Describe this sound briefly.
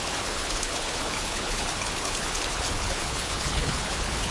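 Steady rain falling on a surface, an even hiss with a low rumble that swells and fades a few times.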